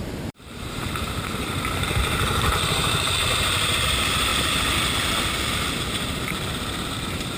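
Suzuki DR650 motorcycle riding through a shallow creek, its wheels splashing through the water. The sound swells to a peak about three seconds in and then fades as the bike moves away. The sound cuts out briefly under half a second in.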